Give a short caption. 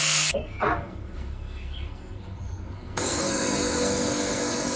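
An angle grinder with a sanding disc runs steadily against the steel scale beam.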